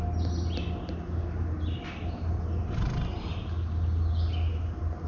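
15W-40 engine oil glugging out of a plastic jug through a funnel into the oil fill of a mini bike's engine, which was shipped without oil, in uneven low pulses. Birds chirp now and then in the background.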